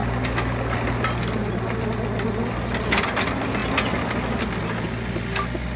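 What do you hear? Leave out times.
Mini excavator's diesel engine running steadily as the machine tracks forward over rough ground.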